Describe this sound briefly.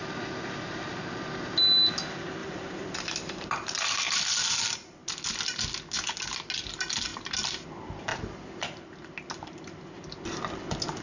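A spatula scrapes and taps in short, separate strokes as thick caramel is spread in a lined baking pan.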